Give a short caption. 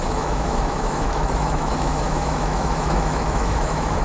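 Mazda MX-5 on the move, heard onboard: a steady blend of engine, tyre and wind noise over a heavy low rumble, growing slightly louder as it goes.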